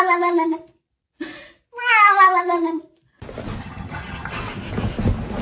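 A wet cat being bathed yowls in protest: two long drawn-out meows of about a second each, sliding slightly down in pitch, with a short cry between them. The cries stop about three seconds in.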